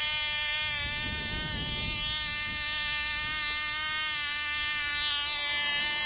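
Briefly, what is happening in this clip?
Cox TD .049 glow engine of a 1/2A Baby Ringmaster control-line model running flat out in flight, a steady high-pitched buzz.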